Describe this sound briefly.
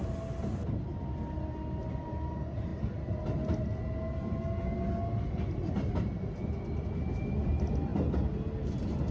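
Hankyu 2300-series electric train heard from inside the carriage while running: a steady rumble of wheels on rails, with clacks over rail joints and points.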